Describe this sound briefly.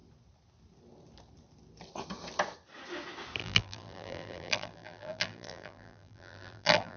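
Scattered, irregular metal clicks and knocks of hand tools and brake parts being handled during work on a rear brake caliper.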